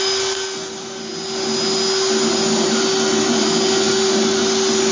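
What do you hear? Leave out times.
DeWalt router spindle on a Samson 510 CNC table running at speed and carving into rigid foam board.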